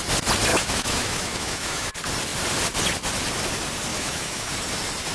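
Cordless drill spinning a wire brush against a rusty steel transmission crossmember, scouring off surface rust: a steady harsh hiss that starts suddenly, with a couple of brief breaks.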